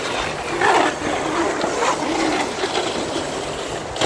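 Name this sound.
rustling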